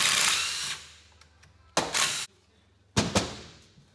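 DeWalt cordless power tool whirring for about a second as it spins out an 8 mm bolt on a motorcycle engine's clutch-side cover, with a shorter whir about two seconds in. A knock follows a little after three seconds.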